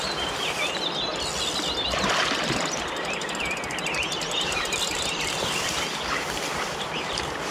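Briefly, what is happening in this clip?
Riverside ambience: a steady rush of river water with many small birds chirping and singing throughout, and a few short clicks.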